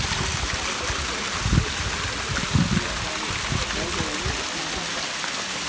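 Water from a thin waterfall trickling down a rock cliff and splashing onto stones: a steady hiss of falling water, with a couple of low bumps about two and three seconds in.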